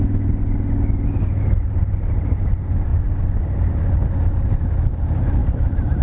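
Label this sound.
motorcycle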